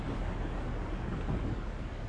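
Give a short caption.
Pickup-truck taxi (songthaew) driving over a rough dirt track and through a shallow muddy stream, with steady wind buffeting the side-mounted microphone. The engine, tyres and splashing water blend into one loud, even rush.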